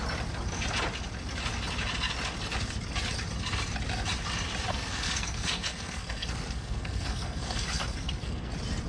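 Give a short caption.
Tow truck's engine running steadily while heavy steel chains clink and rattle as they are handled at the truck's winch and frame.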